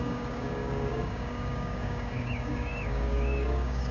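Heavy tipper truck's diesel engine running steadily with a deep rumble while the raised body unloads soil. The rumble swells for a couple of seconds in the middle.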